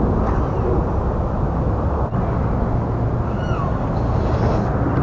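A bird giving short, down-slurred mewing calls, once about three and a half seconds in and again at the end, over a steady low rumble of outdoor background noise.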